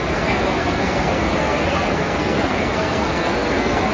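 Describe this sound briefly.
Steady rush of a fast mountain river running over boulders, an even roar of white water.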